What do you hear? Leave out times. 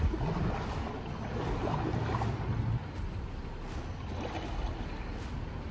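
Wind buffeting the microphone over the rush of river water, with uneven low rumbles and a few faint clicks.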